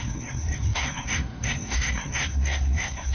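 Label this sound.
marker on paper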